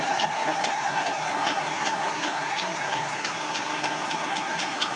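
Celeritas high-speed 3D printer running a box print at 800 mm/s and 50,000 mm/s² acceleration: a steady motor whine with a sharp tick about two and a half times a second as the toolhead changes direction, the ticks coming faster near the end.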